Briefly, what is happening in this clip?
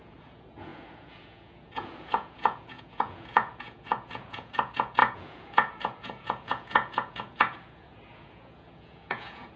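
Chef's knife chopping on a wooden cutting board.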